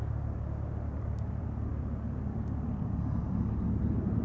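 Boeing 737-400's jet engines rumbling as the airliner climbs away after takeoff, a steady low roar that swells louder near the end.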